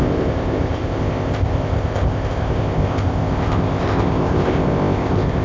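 NS 1200-class electric locomotive 1202 passing at close range towing 1300-class locomotive 1302: a steady rumble of wheels on the rails with a low hum, the 1302's traction fans running to drive its battery-charging generator.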